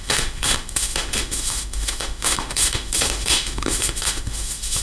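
Tarot cards being shuffled by hand: a quick, irregular run of soft card clicks and rustles, with one louder click about three and a half seconds in.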